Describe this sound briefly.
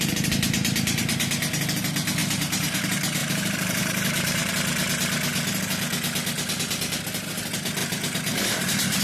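Suzuki X3 motorcycle engine running through an aftermarket chrome silencer, held steady for most of the time.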